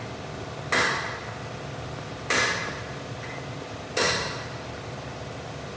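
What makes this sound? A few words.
hammer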